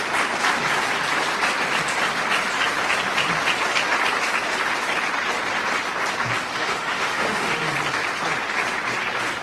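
An audience applauding: many hands clapping in a dense, steady round, easing a little in the second half.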